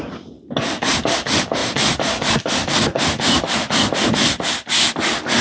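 Handheld air pump worked rapidly, a quick run of short hissing strokes about four a second, as if inflating something.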